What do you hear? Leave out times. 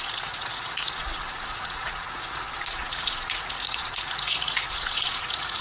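Water running from a faucet into a sink over hands lathering a bar of soap, with splashing and drips.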